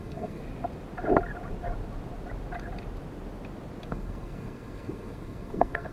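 Underwater ambience heard through a camera housing: a steady faint hiss with scattered small clicks, and two louder knocks, about a second in and near the end.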